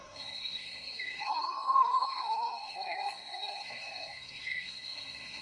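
Tropical rainforest ambience: a steady, pulsing high insect trill, with a bird whistling five clear notes, one long and then four shorter ones each a little lower, about one and a half seconds in.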